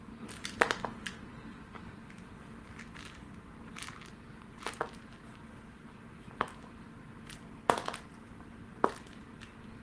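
A cat batting at a string teaser and toy mouse on a wooden floor: about ten irregular sharp taps and scratches of paws, claws and the toy striking the floor, over a faint steady hum.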